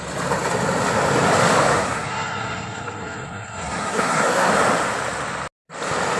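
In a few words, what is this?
ocean waves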